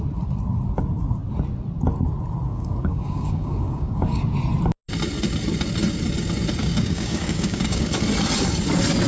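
Low, muffled outdoor ambience with a few faint ticks. After an abrupt cut about halfway, a steady hiss with light crackling from a wood stove with a steel kettle heating on top, swelling slightly near the end.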